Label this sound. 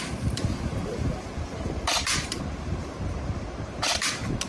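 airsoft gun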